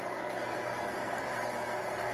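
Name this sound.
RC truck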